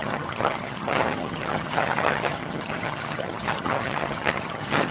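Water splashing and sloshing in irregular bursts, as from people wading through deep water.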